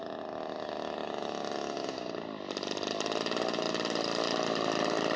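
DLE 35cc single-cylinder two-stroke petrol engine of a large RC Corsair model running at low throttle during the landing rollout. It grows steadily louder and harsher from about two and a half seconds in as the plane rolls close past.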